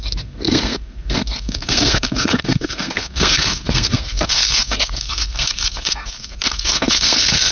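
A cardboard shipping box being torn open by hand: tape and cardboard ripping in irregular scratchy bursts, then crinkling of bubble wrap as the packed item comes out near the end.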